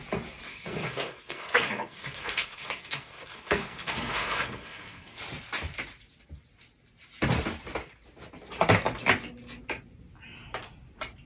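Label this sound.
handling noise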